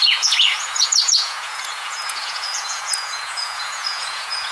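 Small birds chirping: a quick run of short, high, downward-sliding chirps in the first second and a half, then only faint scattered chirps over a steady hiss.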